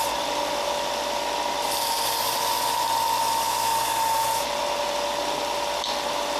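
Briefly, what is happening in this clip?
Benchtop belt sander running steadily.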